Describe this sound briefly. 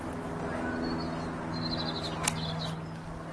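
Light propeller aircraft's piston engine running with a steady drone.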